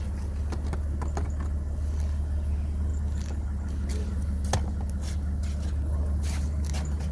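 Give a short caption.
1996 Mitsubishi 3000GT's 3.0-litre V6 idling steadily, a low even hum, with a few sharp knocks and clicks over it.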